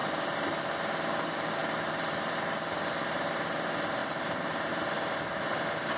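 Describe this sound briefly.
Roto-Screen 454 portable trommel screen and a tracked excavator running together at a steady level, their engines droning without let-up as topsoil is loaded into the hopper and screened.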